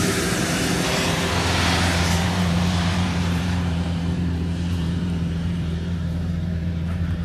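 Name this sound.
vehicle engine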